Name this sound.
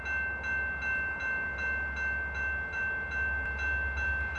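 freight train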